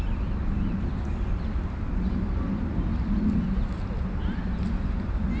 Brussels, Parc Duden
Children playing, people wandering.